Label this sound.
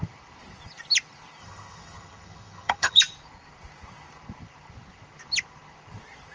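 marmot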